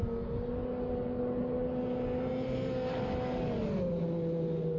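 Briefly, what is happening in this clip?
Snowmobile engine at high revs skimming across open water, growing louder as it nears.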